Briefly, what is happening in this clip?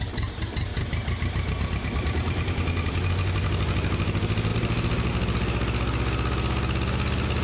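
Schramm Pneumapower 35-H gas-engine air compressor starting.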